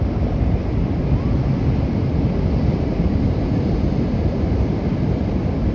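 Wind buffeting the microphone, with ocean surf washing behind it as a steady, fluctuating noise.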